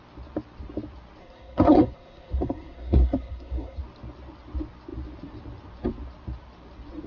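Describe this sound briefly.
Irregular knocks, taps and rustling from fishing gear and a caught fish being handled aboard an inflatable boat.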